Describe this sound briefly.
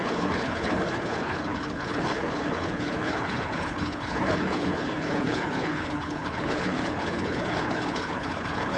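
Construction machinery running steadily on a building site, a continuous loud mechanical grinding noise with no pauses.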